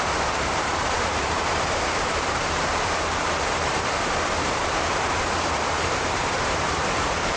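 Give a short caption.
Steady rushing of a shallow river flowing over stones.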